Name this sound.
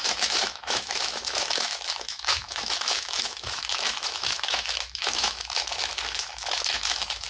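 plastic wrap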